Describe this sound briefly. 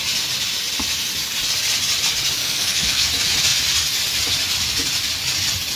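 Pakoras deep-frying in hot oil in a frying pan: a steady sizzle.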